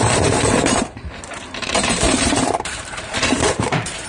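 Loose metal coins clinking and sliding against each other across a tabletop as they are swept together by hand, in several bursts with short pauses between.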